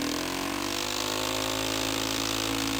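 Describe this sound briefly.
Tiny clear-plastic air engine from a 1986 Tomy Air Jammer toy car running on compressed air: a fast whine with air hiss.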